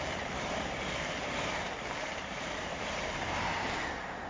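Class 43 HST (VP185-engined power cars) passing through the station at speed without stopping: the steady rush of the coaches and the rear power car going by, easing about four seconds in as the train draws away.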